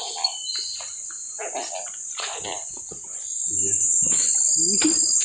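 Chorus of insects, a steady high-pitched drone that swells louder about three seconds in.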